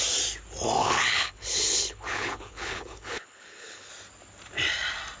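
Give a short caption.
A man's breathy, wordless vocal sounds.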